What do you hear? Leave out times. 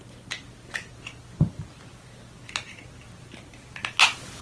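Small plastic toy pieces clicking and tapping together in a child's hands: scattered, irregular clicks.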